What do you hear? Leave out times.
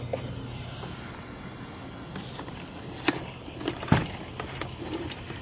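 A 1960s General Electric World Monitor multiband transistor radio, just powered up and only partly working, putting out a steady low hum.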